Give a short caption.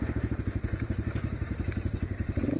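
Asian Beast 250 dirt bike's loud exhaust as it is ridden at low speed, the engine running with distinct pulsing beats.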